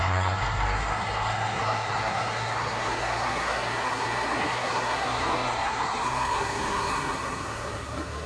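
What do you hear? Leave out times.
JR Hokkaido KiHa 54 single-car diesel railcar. First it clatters along the track, heard from inside the cab.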